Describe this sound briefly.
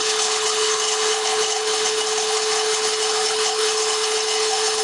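Small electric stainless-steel high-speed grinding mill running at full speed, milling eggshells into powder with a loud, steady whine.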